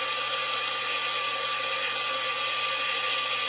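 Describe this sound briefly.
Magic Bullet blender motor running steadily, blades churning soaked almonds, water and dates into almond milk.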